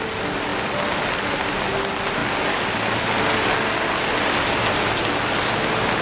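Heavy rain pouring down in a steady, dense hiss that grows slightly louder as it goes on.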